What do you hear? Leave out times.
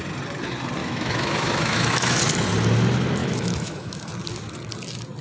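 A motor vehicle driving past.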